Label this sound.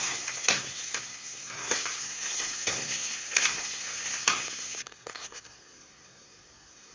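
frying food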